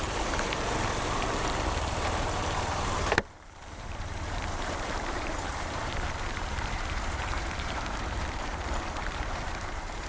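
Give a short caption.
Motorcycle riding on a wet road: the engine running under heavy wind buffeting on the microphone, with a broad rushing noise.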